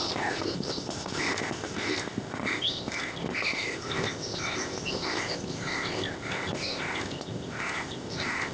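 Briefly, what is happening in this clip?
Crows cawing over and over in quick runs of short calls, with a few sharp clicks.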